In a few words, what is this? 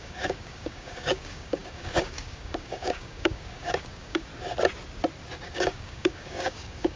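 wood carving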